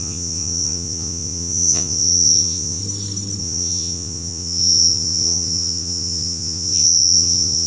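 Crickets chirping: a steady high-pitched trill that swells louder a few times, over a low steady hum.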